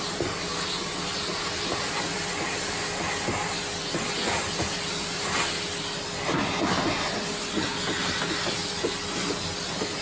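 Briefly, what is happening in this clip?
Vacuum cleaner running with a steady hiss, with occasional knocks as the nozzle is worked about.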